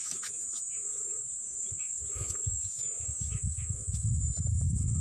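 Insects shrilling steadily in a high, even drone, with scattered small clicks of twigs and leaves being handled. From about three seconds in, a low rumble rises under it.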